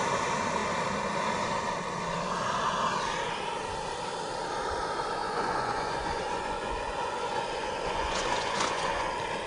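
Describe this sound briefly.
Backpacking gas canister stove.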